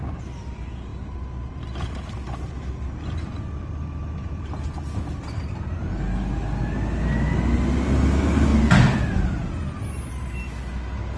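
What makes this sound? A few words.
garbage truck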